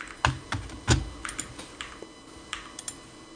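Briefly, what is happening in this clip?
Scattered computer keyboard keystrokes and clicks.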